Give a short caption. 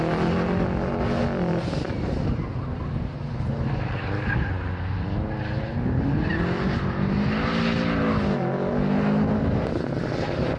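Cars being driven hard on a sprint circuit. The engines repeatedly rev up and drop back through gear changes and corners, with tyre squeal.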